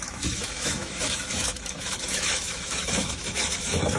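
Cans, bottles and containers being shifted around on refrigerator shelves: a steady rustle with small knocks and clinks, and a louder thump about four seconds in.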